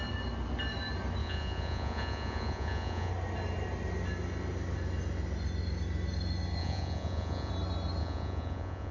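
SunRail commuter train, a diesel locomotive hauling bi-level passenger cars, rolling past on the far track: a steady low diesel drone under the rumble of the cars, with high-pitched wheel squeal coming and going.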